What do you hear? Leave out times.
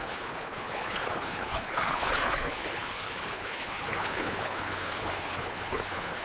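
Lake waves lapping and splashing against the rocks of a stone breakwater.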